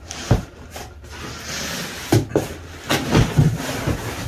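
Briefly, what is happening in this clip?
Cardboard shipping box and packing being handled and lifted off a boxed machine.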